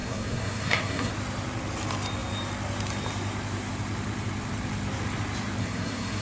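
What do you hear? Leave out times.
Aquarium air pump humming steadily while it drives an air stone in the breeding tank.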